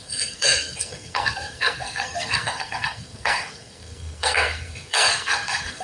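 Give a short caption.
A spoon stirring thick besan batter in a glass bowl, with soft scraping and a few sharp clinks against the glass.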